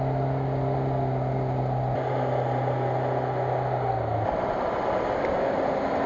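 Off-road SUV engines running steadily at high revs while driving circles through shallow floodwater, with a hiss of water and tyre noise. A Lada Niva's steady engine note drops out about four and a half seconds in, where a Nissan Patrol takes over.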